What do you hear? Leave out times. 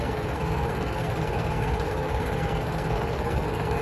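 Film projector running: a steady motor-and-fan hum with two even tones over a constant hiss.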